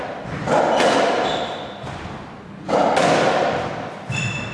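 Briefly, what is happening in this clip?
Racketball rally on a squash court.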